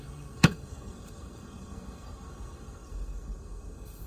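A sharp click about half a second in; then, just before the end, R-410A refrigerant starts hissing out under pressure at the mini-split's service port as the charging hose is unscrewed.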